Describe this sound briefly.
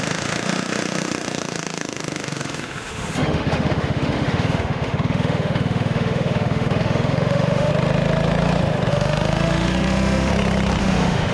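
Small gasoline engine of a motorized drift trike running hard, its revs rising and falling as it drifts, over a steady rushing noise.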